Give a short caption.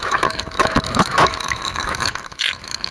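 Water splashing and sloshing around an action camera dunked underwater in its waterproof case, picked up from inside the housing.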